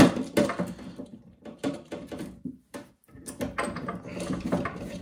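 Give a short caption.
Plastic toilet fill valve and its nut and washer being handled and fed through the cistern's side inlet hole.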